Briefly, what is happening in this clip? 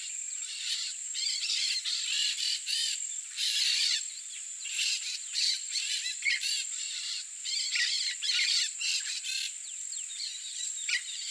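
Marsh wildlife chorus: a steady high insect whine runs underneath many overlapping chirps and clicks from frogs and birds.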